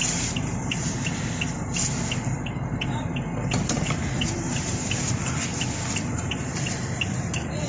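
Inside a car cabin, the engine hums steadily at low speed while the turn-signal indicator ticks evenly, about three ticks a second. A single sharp click comes about three and a half seconds in.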